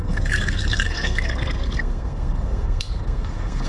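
Juice being poured from a jug into a glass, splashing and filling for about the first two seconds, followed by a single sharp click about three seconds in, over a steady low rumble.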